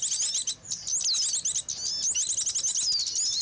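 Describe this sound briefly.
Bird-lure recording of small songbirds chattering.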